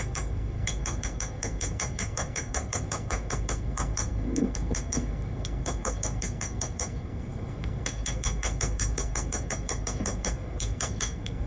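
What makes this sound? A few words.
jar on glass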